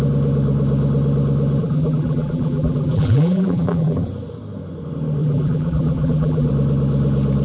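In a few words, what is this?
car engine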